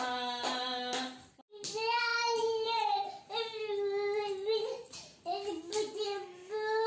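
Hand claps about twice a second over a sung tune. After a short break about one and a half seconds in, a high child's singing voice holds long, wavering notes.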